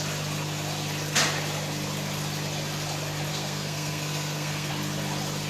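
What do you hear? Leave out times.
Aquarium pump running: a steady electric hum under a constant wash of water noise.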